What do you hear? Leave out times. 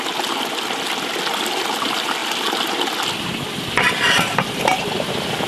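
Cooking and water sounds across a few cuts.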